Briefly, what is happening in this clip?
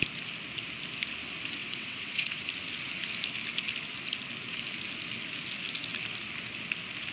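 Freezing rain falling on an eagle nest.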